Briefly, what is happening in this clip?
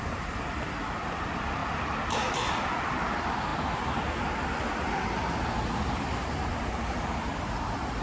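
Road traffic on a multi-lane city street.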